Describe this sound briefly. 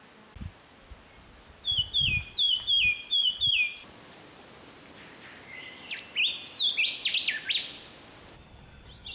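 Wild Australian bush birds calling, several species one after another.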